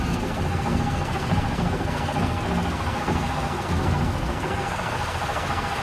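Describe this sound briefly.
Fishing boat's engine running steadily: a low hum under an even, mid-pitched whine.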